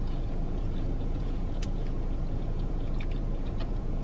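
Steady low rumble of a parked car running, heard inside the cabin, with a few faint clicks of mouth sounds while chewing toast about two seconds in and again near the end.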